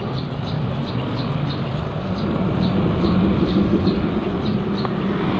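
Low engine rumble of a motor vehicle, growing louder about halfway through, with faint high ticking about three times a second over it.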